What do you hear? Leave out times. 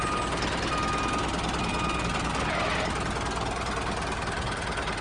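Tractor engine running steadily for the moving toy tractor.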